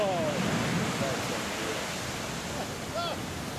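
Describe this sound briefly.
Big ocean surf breaking on coastal rocks: a heavy, steady rush of whitewater that slowly eases after the wave's burst.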